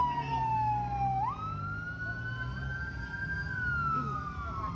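Fire-brigade vehicle siren wailing in a slow cycle: the tone slides down, jumps sharply back up about one and a half seconds in, climbs and holds, then slides down again. A low engine rumble runs underneath.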